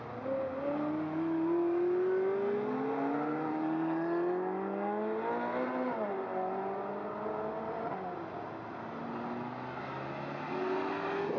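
Ferrari sports-car engines accelerating hard away one after another, the note climbing through the revs and dropping back at each gear change; one sharp rev peaks about six seconds in and falls away.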